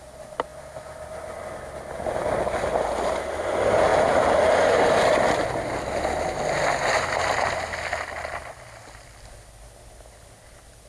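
An SUV driving past along a muddy, slushy track: its engine and tyres grow louder, peak as it passes close about three and a half to five and a half seconds in, and fade as it pulls away.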